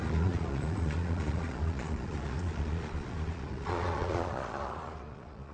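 Magnum XL 200 roller coaster train running along its steel track: a dense low rumble with rapid clatter. A brighter rush of noise comes in about three and a half seconds in and fades near the end.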